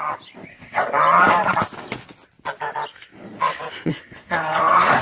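A goose and a dog squaring off, with loud honking and barking in about three bouts.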